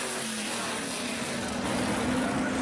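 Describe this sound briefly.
First-generation Camaro drag car's engine running loud at a steady pitch.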